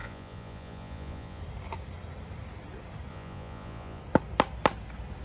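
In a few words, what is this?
plastic toy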